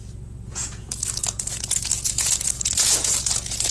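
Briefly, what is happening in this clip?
Foil wrapper of a 2018-19 Upper Deck Trilogy hockey card pack being torn open and crinkled by hand.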